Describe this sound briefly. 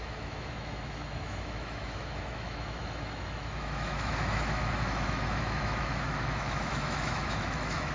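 Mount Washington Cog Railway locomotive running with its passenger coach on the rack track.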